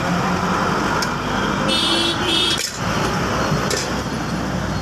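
Steady street traffic noise from passing vehicles, with a few sharp metallic clicks as a steel tin is handled and its lid closed.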